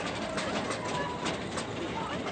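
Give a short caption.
Passenger cars of a 5/12-scale ride-on railroad rolling past, their wheels making a steady run of clicks on the track. Riders' voices are heard over it.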